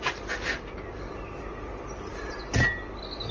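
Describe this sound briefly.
Small metallic clicks from working valve collets into a cylinder head with a valve spring compressor.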